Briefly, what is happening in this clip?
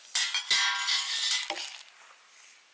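Steel dishes clattering.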